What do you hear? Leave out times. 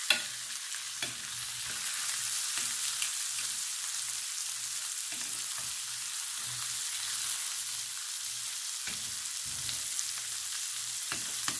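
Browned pot roast sizzling in its fat and juices in a stainless electric skillet that has just been switched off, with metal tongs clicking against the meat and the pan.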